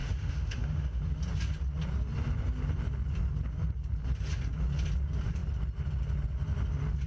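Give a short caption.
Inside the cabin of a Volvo 940 rally car driven hard on a gravel stage: the engine running loud under load, its pitch rising and falling with the throttle and gear changes, over steady road noise and scattered sharp knocks.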